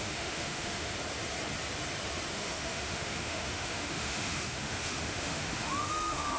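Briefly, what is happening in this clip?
Kambam fireworks tower in full burn: many fountain fireworks spraying sparks at once, making a loud, steady rush of hissing and crackling.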